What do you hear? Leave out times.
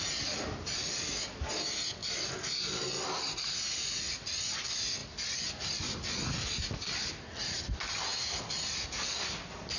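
Masking tape being peeled off fresh car paint.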